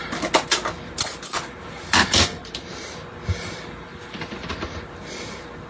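Sharp plastic clicks and taps from handling a clear stamp on an acrylic block and a plastic ink pad case. A few small clicks come first, then two loud pairs, one a little over a second in and one about two seconds in, followed by faint rustling.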